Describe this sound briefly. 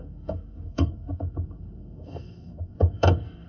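Scattered small clicks and light metal knocks of pliers working a hose clamp and fuel line off the top of a car's fuel pump assembly.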